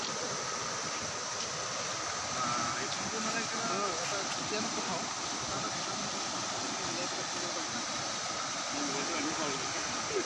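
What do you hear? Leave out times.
Fast-flowing floodwater rushing steadily.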